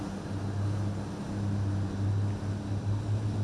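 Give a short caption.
Motorboat engine running with a steady low drone.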